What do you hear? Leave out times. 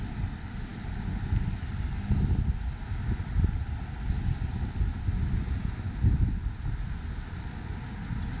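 City street traffic passing through an intersection, with wind buffeting the microphone in uneven gusts.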